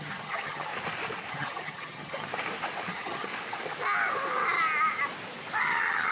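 Rushing, churning water of a swimming pool's current channel, with splashing. About four seconds in, a young child's high-pitched voice calls out twice, each time for about a second, with a wavering pitch.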